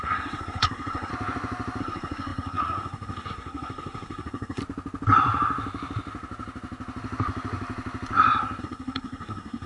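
Honda CRF250L's single-cylinder four-stroke engine idling with a steady, even pulse. It swells briefly louder twice.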